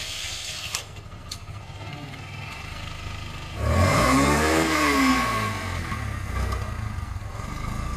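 Yamaha FZ 150 cc single-cylinder engine starting from cold after standing unused for a long time, then idling. About three and a half seconds in it is revved once, rising and falling in pitch, the loudest moment, before it settles back to a steady idle.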